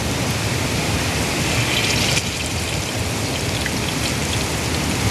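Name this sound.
frying fish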